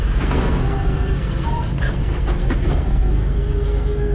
La Palma, Spanien - Harbor sing sang
The harbor in Santa Cruz de La Palma performs a kind of Sing Sang.
A mix created by the wind, the waves pushing into the sheltered harbor basin, the pontoons that are always slightly in motion, and the running engines of the just loading large ferries.
Canarias, España, 15 April 2022